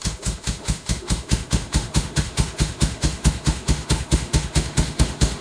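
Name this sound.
press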